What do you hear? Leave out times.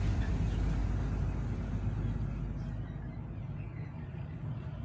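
Road traffic close by.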